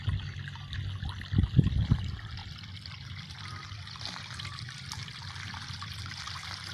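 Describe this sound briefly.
Rainwater runoff trickling out of a small drainage pipe into a muddy puddle.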